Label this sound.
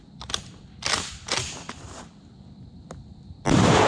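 shotgun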